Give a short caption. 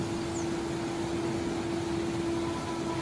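Panama's emergency alert siren wailing.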